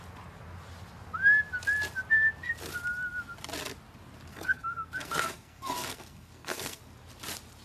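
A person whistling a short tune in two phrases, the held notes stepping up and then falling away. Several short rushing noises come in between.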